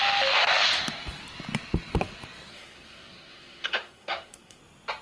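Yaesu VX-8DR handheld transceiver's speaker hissing with received static for about a second, then cutting off. Afterwards a few low handling thumps and several short light clicks on the radio.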